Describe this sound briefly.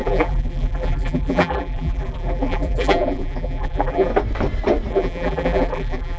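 Wind rumbling on the microphone in the open cockpit of an MDM-1 Fox glider, with several sharp clicks and knocks from the seat harness buckles and cockpit sides as the front-seat occupant unbuckles and climbs out.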